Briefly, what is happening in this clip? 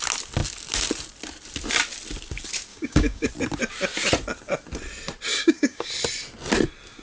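Cardboard case of trading-card boxes being cut and torn open by hand: a run of sharp rips and scrapes with crinkling, and knocks as the boxes are handled.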